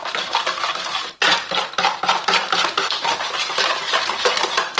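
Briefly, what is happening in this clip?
Wire balloon whisk beating an egg into a runny butter-and-honey mixture in a plastic bowl: fast, steady clicking and scraping of the wires against the bowl.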